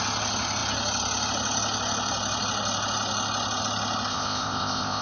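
A vehicle engine idling steadily, a constant low hum.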